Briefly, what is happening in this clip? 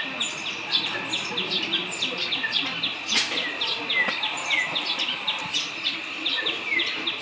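A steady, high-pitched pulsing chorus, insect-like.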